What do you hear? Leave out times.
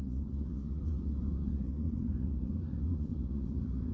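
Intercity coach bus driving: a steady low rumble of engine and road noise, with a few faint clicks and rattles.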